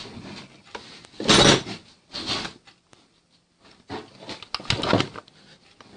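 Handling noise from a VAZ-2106 plastic instrument-cluster panel being moved and turned close to the microphone: rustling and scraping, with two loud bumps about a second in and about four and a half seconds in.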